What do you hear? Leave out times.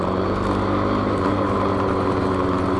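Kawasaki KSR110's single-cylinder engine, bored to 185cc with a four-valve head, running under load with wind noise on the onboard microphone.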